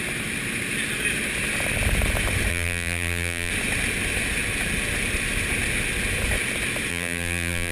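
Aircraft engine drone mixed with wind noise, heard from inside the cabin at the jump door. About one and a half seconds in, a heavy low rush of wind comes in and stays as the door opens.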